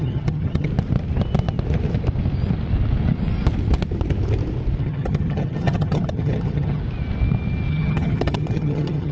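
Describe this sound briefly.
Large fireworks display going off continuously.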